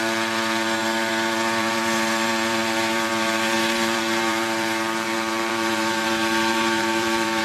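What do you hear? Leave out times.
Gas-engine hybrid pentacopter hovering: a loud, steady drone of engine and propellers holding an even pitch.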